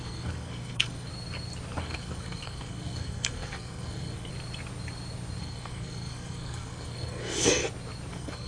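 A person chewing food with the mouth close to the microphone: soft wet chewing and scattered small clicks, with one louder breathy noise about seven seconds in.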